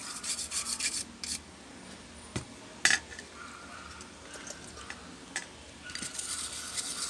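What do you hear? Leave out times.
Toothbrush bristles scrubbing a graphics card's circuit board in quick back-and-forth strokes, a dry scratchy brushing.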